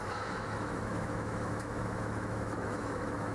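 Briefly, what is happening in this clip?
Engine of a truck-mounted aerial platform (manlift) running steadily while it drives the boom hydraulics.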